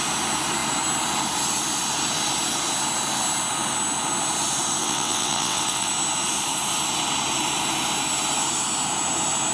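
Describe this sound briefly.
Boeing CH-47 Chinook's twin turboshaft engines running steadily on the ground before take-off: a high, steady turbine whine over an even rush.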